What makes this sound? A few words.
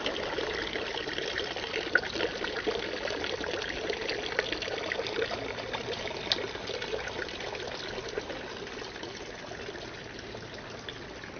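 running water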